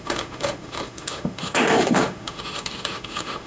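Small metal clicks and rattles as a 10 mm nut driver turns off the propeller nut on a quadcopter's brushless motor shaft, with a louder clatter about one and a half seconds in.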